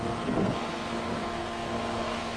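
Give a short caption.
A rail maintenance machine's engine running with a steady hum as it travels along the track, with gusts of wind buffeting the microphone.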